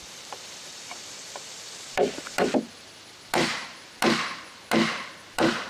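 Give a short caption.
Wooden mallet striking oak timber, driving the sill joints and their wedges home.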